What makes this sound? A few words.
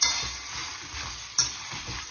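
frying pan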